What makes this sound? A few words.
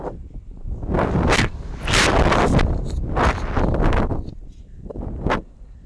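wind noise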